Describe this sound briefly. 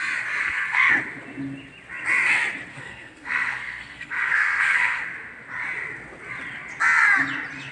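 Crows cawing over and over.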